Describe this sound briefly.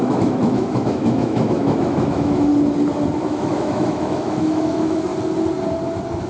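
JR West 221 series electric train pulling away from the platform.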